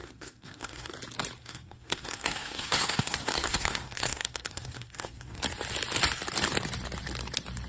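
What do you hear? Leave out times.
Small clear zip-top plastic bags of diamond-painting drills crinkling and rustling as they are handled and flipped over, in irregular bursts.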